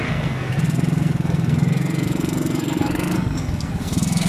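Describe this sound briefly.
Small motorcycle engine running as it rides along a road, its note rising and falling with the throttle.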